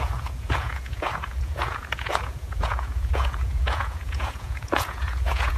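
Footsteps walking at a steady pace on a forest trail of dry pine needles and packed dirt, about two crunching steps a second, over a low steady rumble.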